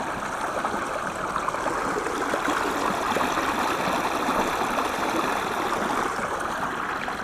Minnehaha Avenue, Takapuna, Auckland, New Zealand - On the edge of lake and sea
Moving through various sonic fields between the Pupuke Lake out-flow and lava and the sea
26 August